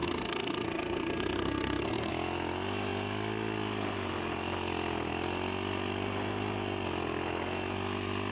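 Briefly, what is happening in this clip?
Honda Recon 250 ATV's single-cylinder four-stroke engine running under way.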